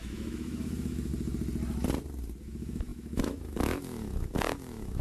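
A Royal Enfield GT 650's 648 cc parallel-twin engine fires up through a newly fitted aftermarket full-system exhaust (new header pipes and slip-on silencers) and idles loudly. From about two seconds in it is revved in five short, sharp throttle blips.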